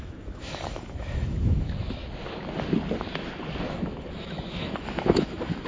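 A hooked Pacific halibut splashing at the surface beside a kayak. Water sloshes, and scattered knocks of handling come off the hull and gear.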